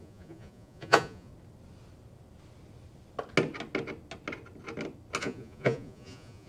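A sharp click about a second in, then a run of light, irregular clicks and ticks from about three and a half to six seconds in: a screwdriver working out a screw that holds a refrigerator's plastic LED light housing.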